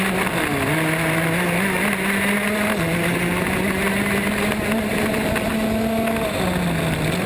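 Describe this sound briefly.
Racing kart engine heard from on board the kart at race pace.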